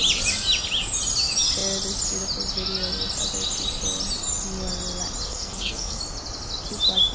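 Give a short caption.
A dense chorus of many songbirds chirping and trilling, swelling louder several times, with faint short low notes recurring underneath.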